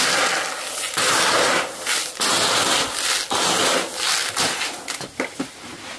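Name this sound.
corn kernels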